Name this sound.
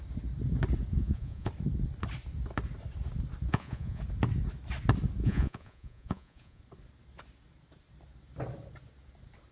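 impacts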